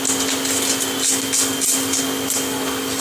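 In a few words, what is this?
plastic mould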